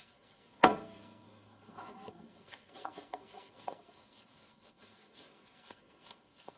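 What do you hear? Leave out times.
Metal tooling handled on a tabletop: an 80 mm shell face mill, its MT3 arbor and draw bolt picked up, set down and fitted together, giving scattered sharp clinks and knocks with rubbing and scraping between them.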